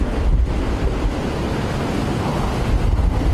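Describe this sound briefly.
Hurricane eyewall winds blowing hard and steadily, buffeting the microphone with a heavy low rumble that swells and eases in gusts.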